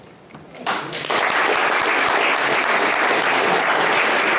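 Audience applause breaks out about a second in and carries on steadily, many hands clapping.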